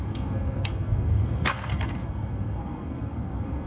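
Sharp metallic clinks of a spanner on the nut and cam gears in the opened timing case of an old Royal Enfield Bullet engine, a few taps in the first two seconds, the loudest just under two seconds in, over a steady low hum.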